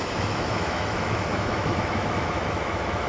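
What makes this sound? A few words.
train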